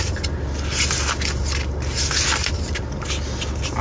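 Paper and handling noise as the vehicle's service booklet is taken out and opened: scraping and rustling with a few sharp knocks, the sharpest right at the start, over a steady low hum in the cab.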